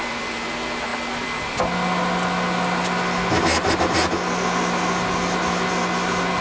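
Machine spindle motor running with a steady hum that gets louder and steadier about two seconds in, then a short burst of rough scraping chatter as the cutter feeds into a small steel block, followed by steady running and a sharp click at the very end.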